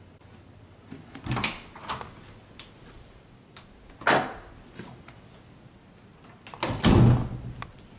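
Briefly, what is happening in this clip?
Residential elevator's folding metal scissor gate and door being worked by hand: a few light clicks.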